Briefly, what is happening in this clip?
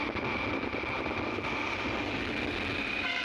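Steady riding noise from a Hero commuter motorcycle moving through city traffic.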